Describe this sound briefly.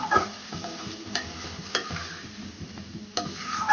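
A metal spatula stirring egg curry in a metal karahi, scraping and clicking against the pan in irregular strokes, with the curry sizzling underneath.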